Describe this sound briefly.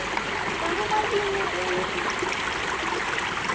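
Polluted wastewater running steadily.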